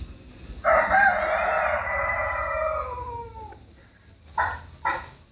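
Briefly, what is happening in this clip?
A rooster crowing.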